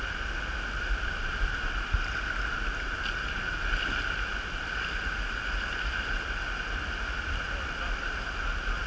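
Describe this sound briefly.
Steady rush of water pouring over a low river weir, with a low rumble underneath.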